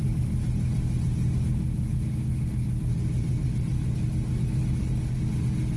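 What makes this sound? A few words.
car engine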